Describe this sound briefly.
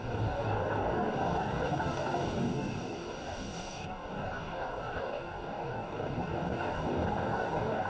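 Scuba diver breathing through a regulator underwater.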